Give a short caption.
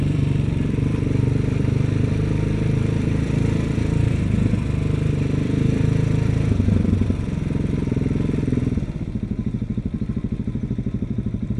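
KTM 690 SMC's single-cylinder engine running with a steady low pulse as the bike rides along at low speed.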